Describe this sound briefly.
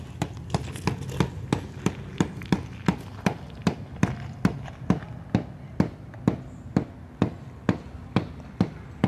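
A hammer driving a tent stake into gravelly ground.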